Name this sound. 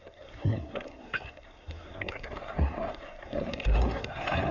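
water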